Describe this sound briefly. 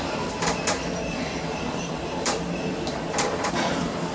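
Lift car travelling in the shaft: a steady machine hum with irregular clicks and knocks from the shaft equipment as the car passes the landings.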